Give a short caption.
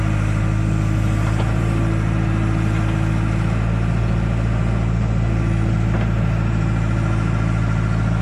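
Backhoe loader's diesel engine running steadily while working earth, with a higher tone that steps up and down in pitch now and then and a few short knocks.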